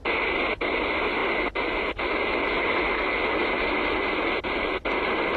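Medium-wave AM static hiss from a small portable DSP radio's speaker as it is tuned up the band through empty channels, with a faint steady whistle under the hiss. The audio drops out for an instant each time the receiver steps to a new frequency: seven short gaps, some in quick pairs.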